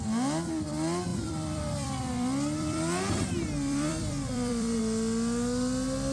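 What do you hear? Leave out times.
Motorcycle engine revved hard and repeatedly, the pitch rising and falling over and over with one longer held pull, while the rear tyre spins in a smoky burnout.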